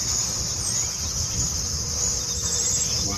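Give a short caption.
Several dull, distant booms sound low under a steady high chorus of crickets in an open field.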